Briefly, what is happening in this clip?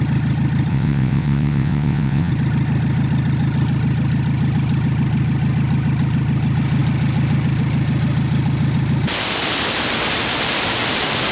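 Volkswagen TDI Pumpe-Düse diesel engine idling steadily.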